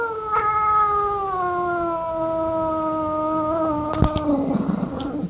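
A cat giving one long, drawn-out meow that slowly falls in pitch and turns rougher near the end. A single sharp click comes about four seconds in.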